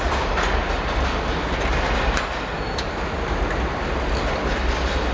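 Steady machinery din of a car assembly line: a constant low hum and rumble under an even hiss, with a few faint clicks and knocks.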